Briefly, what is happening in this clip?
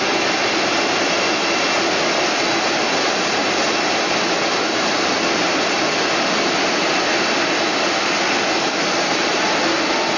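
Boeing 747-400D's four turbofan engines running at taxi power as the airliner taxis past and turns away: a loud, steady jet whine with high ringing tones.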